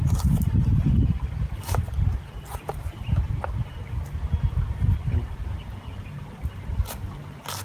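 Knife slicing a red onion on a plastic cutting board: a few sharp, irregularly spaced clicks as the blade meets the board. Under them runs a low rumble of wind on the microphone, heaviest in the first second or so.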